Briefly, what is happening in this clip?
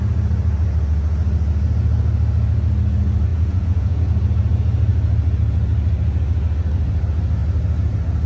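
A 460 V8 pickup engine idling steadily.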